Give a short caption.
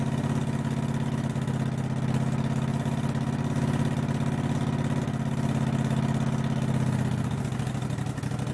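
Kohler engine of a riding lawn mower running steadily after a rocker arm repair.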